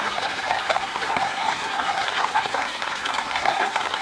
Lithuania, Uzpaliai, at Seimyniksciai mound
spring stream down the Seimyniksciai mound